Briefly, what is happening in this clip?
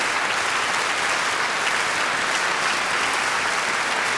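Concert-hall audience applauding steadily.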